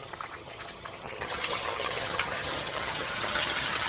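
Hot water and blanched spinach poured from a pot into a plastic colander in a stainless steel sink, the water gushing and splashing. The pour starts a little under one and a half seconds in, after a few light clicks.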